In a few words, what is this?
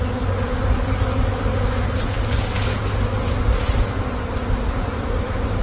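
honeybee swarm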